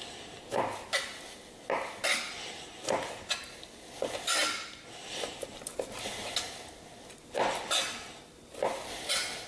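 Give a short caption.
Firebox folding chef knife cutting raw pork into cubes on a plastic cutting board.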